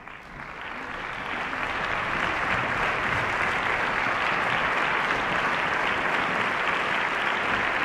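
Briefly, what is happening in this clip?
Concert-hall audience applauding.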